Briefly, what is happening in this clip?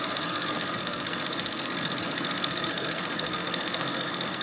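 Sewing machine running steadily in free-motion embroidery, its needle stitching a satin-stitch outline in glittery thread on hooped cotton fabric.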